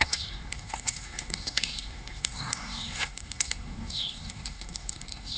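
Hands splashing and dripping in a plastic bowl of water, in many small quick splashes and drips, then rubbed dry on a cloth towel. Birds chirp briefly a few times.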